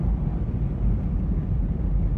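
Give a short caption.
Steady road noise of a car cruising at highway speed: tyre and wind noise, a deep, even rumble.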